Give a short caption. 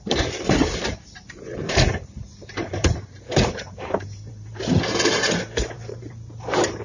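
Irregular clunks, knocks and rustling of a bicycle being handled and pushed into a car's interior.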